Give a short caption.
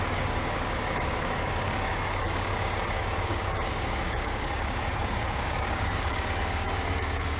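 Heavy diesel truck engine idling steadily.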